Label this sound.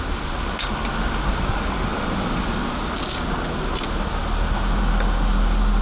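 rumble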